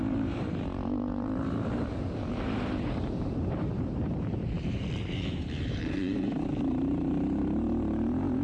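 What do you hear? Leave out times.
Yamaha YFZ450R quad's single-cylinder four-stroke engine heard from on board while being ridden, revving up and falling back again and again as the throttle is worked.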